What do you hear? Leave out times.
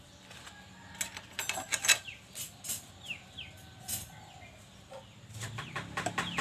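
Metal clinks and knocks of a chainsaw chain, bar and side cover being handled and fitted onto a Stihl 070, with chickens clucking in the background.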